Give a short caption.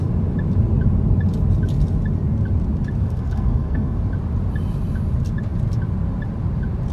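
Car driving in city traffic, heard from inside the cabin: a steady low rumble of engine and tyre noise.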